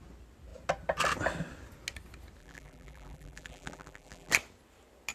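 Handling noise from a laptop motherboard and loose processor being moved about by hand: scattered light clicks, taps and rustles, with one sharper click about four and a half seconds in and a quick run of clicks near the end.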